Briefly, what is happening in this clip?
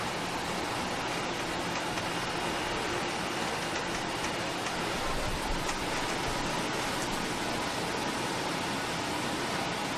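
A steady, fairly loud rushing hiss, like a fan or a noisy microphone.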